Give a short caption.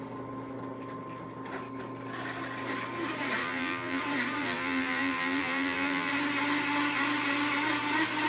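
Drill press motor running steadily while a large hole saw cuts into quarter-inch steel plate.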